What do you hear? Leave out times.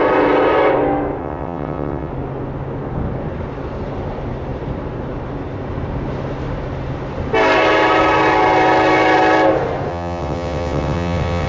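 Diesel freight locomotive sounding its horn in the grade-crossing pattern (long, long, short, long) over the steady drone of its engine, signalling its approach to a crossing. After the last blast, the train's cars roll past with a steady clatter of wheels on rail.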